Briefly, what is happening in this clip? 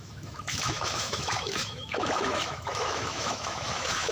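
Pond water splashing and sloshing in irregular surges, with short pauses between them, as water hyacinth is pulled out of shallow water by hand and someone wades in it.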